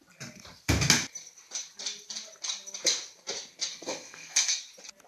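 A pet dog making a series of short sounds about every half second, with one heavy thump about half a second in.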